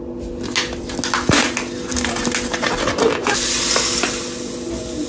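Handling noises: several sharp clicks and knocks about half a second in, then a rustling, crinkling sound with small ticks, over a faint steady hum.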